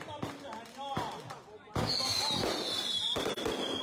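Coloured-smoke fireworks going off: scattered crackling pops, then about halfway a sudden loud rushing whoosh with a high whistle sliding slightly down as a smoke rocket goes up, and a few sharp bangs near the end.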